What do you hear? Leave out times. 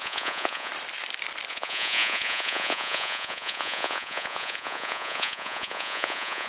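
Steady rain pattering on a tent, a dense hiss of many small drop ticks.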